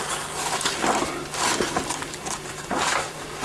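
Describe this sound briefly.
Old, brittle newsprint pages rustling and crackling as they are turned and handled, in irregular bursts throughout, over a low steady hum.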